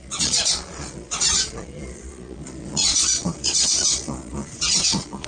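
Pomeranian sniffing at a wire bird cage in about five short, quick bouts, roughly a second apart.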